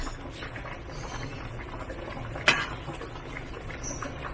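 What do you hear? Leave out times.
Sinigang soup with a salmon head and mustard greens bubbling at a simmer in a metal wok, with many small pops.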